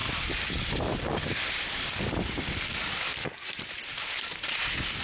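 Wind rushing over the microphone of a camera carried by a moving skier, mixed with skis hissing over snow; the noise dips briefly about three and a half seconds in.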